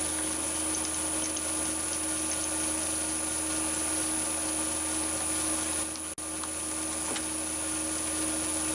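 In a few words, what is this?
metal lathe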